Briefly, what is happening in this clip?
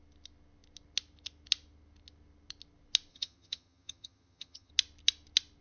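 Bare, unlubed linear mechanical keyboard switches, among them Kailh Red and JIXIAN Holy Dog, pressed and released between the fingertips one after another.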